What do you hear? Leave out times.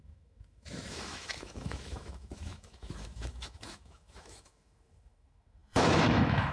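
Jorge Piccolo firecracker.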